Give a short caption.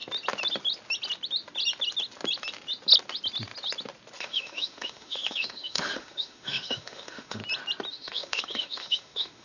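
A brood of day-old chicks peeping continuously, many short high chirps overlapping.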